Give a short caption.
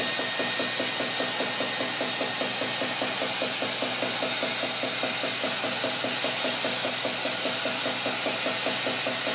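Wave table running.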